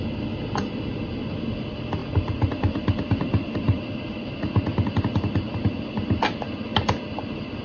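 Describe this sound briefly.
Buttons on a Daikin wired air-conditioner remote control clicking as they are pressed, in quick irregular runs of several presses with short pauses between.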